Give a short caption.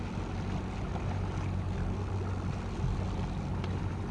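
Boat engine running steadily with a constant low hum, with wind and water noise over it.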